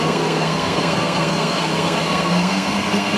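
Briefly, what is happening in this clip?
Countertop jug blender running at its lowest speed, puréeing hot broccoli and spinach soup, a steady motor whir.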